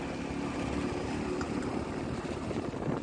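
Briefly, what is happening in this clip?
Motorcycle engine running steadily while the bike rides along, heard from the rider's seat.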